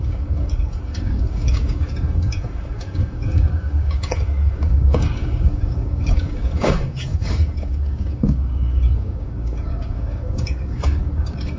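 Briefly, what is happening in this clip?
Meat cleaver chopping a duck on a wooden board.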